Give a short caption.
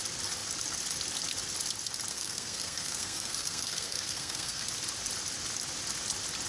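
Waterfall spray falling on wet rocks and shallow water running over pebbles: a steady, dense hiss of drops and splashing water.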